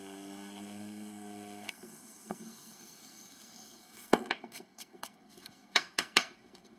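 Small 12-volt DC motor with a grinding bit running with a steady buzzing hum as it engraves into a black plastic strip, stopping about one and a half seconds in. Then a run of sharp clacks and taps, the loudest a quick group of three about five and a half seconds in.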